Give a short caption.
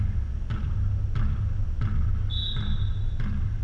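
Volleyball play on a hard gym court: a series of separate thuds and footfalls from players and the ball, over a steady low hum.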